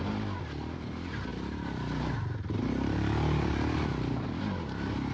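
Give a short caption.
Single-cylinder Suzuki dual-sport motorcycle engine revving up and down under load as the throttle is worked on and off.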